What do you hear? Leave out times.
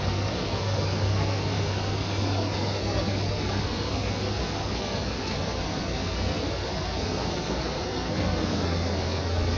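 Heavy rain falling, a loud steady hiss with a low rumble underneath.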